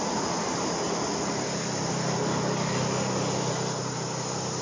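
Steady background noise: a constant high hiss with a low hum that grows louder about two seconds in and eases off about a second before the end.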